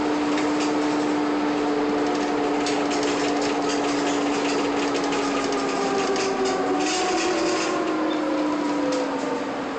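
Cabin of a moving 1999 first-generation Nova Bus LFS transit bus: a steady drone from the drivetrain and the roof-mounted air-conditioning fans running at full blast, with a held whine that dips and rises a little midway and falls near the end. Road noise and scattered rattles run underneath.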